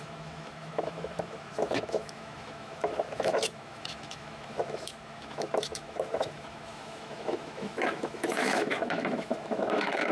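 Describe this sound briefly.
Small metal clicks, taps and scrapes as a thin steel rod packs cotton wool into the brass fuel chamber of a gasoline lighter, with handling of the brass parts. The clicks come irregularly throughout.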